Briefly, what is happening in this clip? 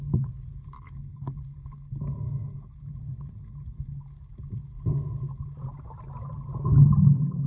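Underwater sound picked up by a camera beneath the surface.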